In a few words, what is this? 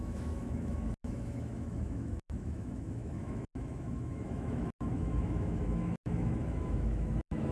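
rumble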